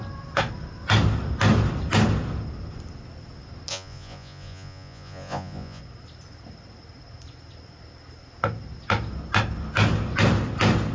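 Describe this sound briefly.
Hammer blows on wood, as when wooden wall boards are nailed up: bursts of several quick strikes with pauses between.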